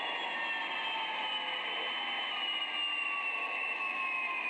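Lionel O-scale diesel locomotive's electric motors and gears whining steadily over a rolling, running noise, the whine's pitch slowly falling.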